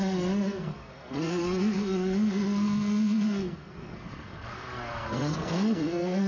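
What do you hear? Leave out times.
Yamaha YZ125X's single-cylinder two-stroke engine, heard from on the bike, revving hard and shutting off again and again. Its pitch sweeps up under throttle and falls away several times as the bike drives out of one turn and backs off into the next.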